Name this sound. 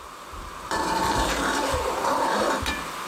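boiling syrup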